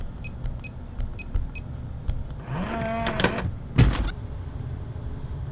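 Lockly Secure Pro smart deadbolt: a few short, high keypad beeps as a PIN is tapped in, then the lock's motor whirs up and runs for under a second to drive the deadbolt, ending in a single sharp clunk.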